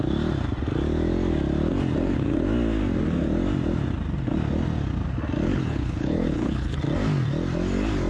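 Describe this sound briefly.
Dirt bike engine being ridden, its pitch rising and falling again and again with the throttle.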